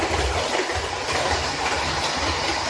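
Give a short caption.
Two HO-scale model trains running on the layout's track at once: a steady running noise from their motors and wheels on the rails, swelling slightly as they move around the circuit.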